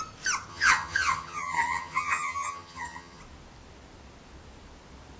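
Havanese puppy whining: a quick run of high yelps that each fall sharply in pitch, then longer wavering whines and one short last cry, stopping about three seconds in. A steady hiss remains after.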